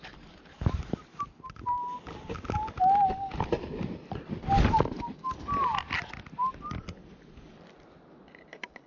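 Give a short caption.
A person whistling a short, wandering tune, surrounded by knocks and rustles of gear being handled.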